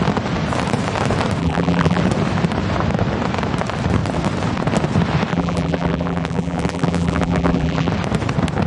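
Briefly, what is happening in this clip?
Fireworks display of aerial shells bursting in quick succession: a dense, continuous run of bangs and crackles over a low rumble.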